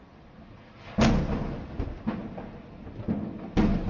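Series of distant explosions from a burning military depot: two big booms about two and a half seconds apart, with several smaller bangs between them, each dying away in a short rumble.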